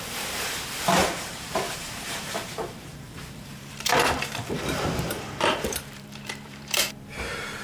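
Knocks and clatter of household objects being handled and set down on wooden furniture, four or so separate hits with the loudest, a sharp knock, about halfway through.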